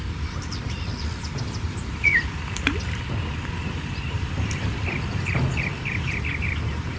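Outdoor ambience with birds calling: a single chirp, then a quick run of about eight short repeated notes about five seconds in, over a low steady rumble. A single sharp click about three seconds in.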